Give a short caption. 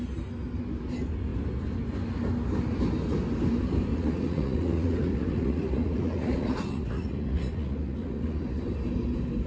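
Freight cars of a long manifest train rolling past at a grade crossing: a loud, steady rumble of steel wheels on the rails with a steady low hum, and clicks as the wheels pass over rail joints.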